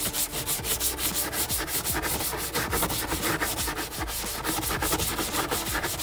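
A sponge scrubbing a soapy plastic propane tank cover in quick, even back-and-forth strokes, several a second, which stop near the end.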